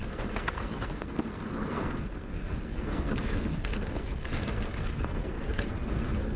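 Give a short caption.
A mountain bike rolling down a dirt and gravel trail: a steady rumble of tyres on the ground and wind on the camera microphone, with scattered small clicks and rattles from the bike.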